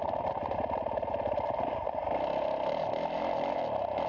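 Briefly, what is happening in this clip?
Yamaha YZ450F's single-cylinder four-stroke motocross engine running continuously under way, the revs rising and falling as the bike is ridden.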